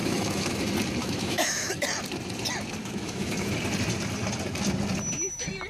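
Hard plastic kiddie pool dragged over asphalt on a tow strap: a continuous rough scraping and rumbling, with a motor vehicle running as it tows.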